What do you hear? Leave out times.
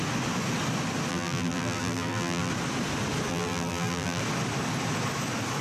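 Freight train of open coal wagons and self-discharging wagons rolling past on the rails: a steady, even noise of wheels on track.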